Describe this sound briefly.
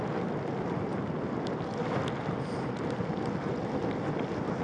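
Steady rushing wind noise buffeting the microphone while riding a bicycle in the rain, mixed with the hiss of rain and wet road.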